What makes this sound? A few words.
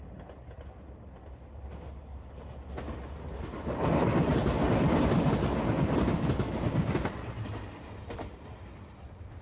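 train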